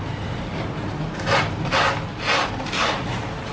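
A kitten scratching and digging in granular cat litter in a plastic litter box, a run of short scratchy rakes about two a second that starts about a second in: covering its urine.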